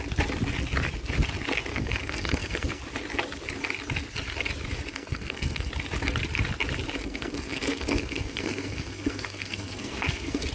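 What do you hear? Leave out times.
Bicycle tyres rolling over a dirt and gravel trail: a continuous crunching crackle of small stones with a low rumble underneath.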